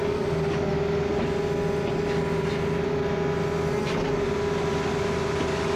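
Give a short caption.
Heavy diesel equipment running steadily, with a constant whine and a few clanks.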